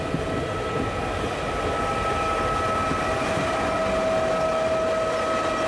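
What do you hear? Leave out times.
Regional push-pull train of MD coaches with an E464 electric locomotive at the rear running past.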